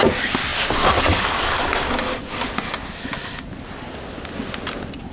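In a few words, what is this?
wind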